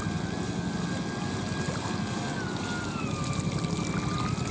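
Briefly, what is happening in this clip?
Brushless electric motor of a 1 m RC model cruiser whining steadily as the boat runs.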